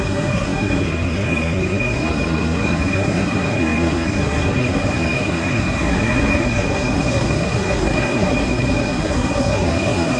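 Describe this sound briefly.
Helicopter engine whine and rotor noise heard from inside the cabin, steady with several held tones.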